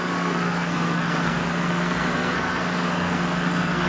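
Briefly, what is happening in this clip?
Wood-Mizer LT35 portable bandsaw mill running steadily as its band blade saws through a hemlock log: an even engine hum with a steady high whine over it.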